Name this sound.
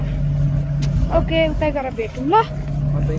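motor hum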